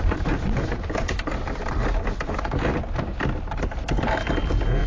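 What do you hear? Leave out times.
Screwdriver working T20 Torx screws out of a car's plastic upper dash trim: irregular small clicks and ticks of the tool turning in the screw heads and knocking the trim.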